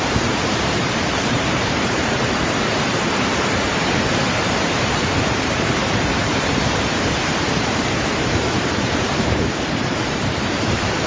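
Muddy flash-flood torrent rushing through village lanes: a loud, steady, unbroken rush of fast water.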